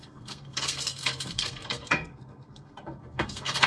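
Steel safety chains and their hooks clinking and rattling against the steel trailer hitch as they are handled and hooked on, in uneven runs of metal jangles with louder clusters about a second in and near the end.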